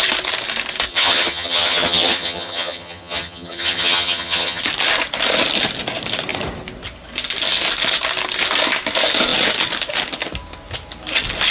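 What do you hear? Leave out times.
Foil wrappers of Bowman baseball card packs crinkling and being torn open.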